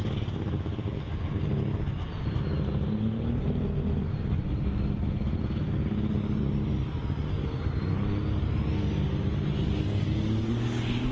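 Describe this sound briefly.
Super Stock pulling tractor's turbocharged diesel engine at full throttle under load during a pull.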